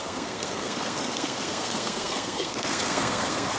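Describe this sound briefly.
Floodwater of a swollen river rushing steadily.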